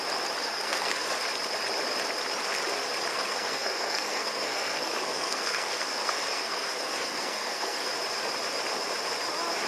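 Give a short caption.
Steady rushing of churned water and jet wash behind a slow-moving Sea-Doo GTX personal watercraft.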